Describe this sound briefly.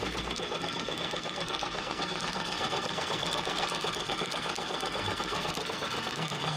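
Märklin 4122/11 live-steam toy engine running fast, its small cylinder and flywheel making a rapid, even mechanical beat.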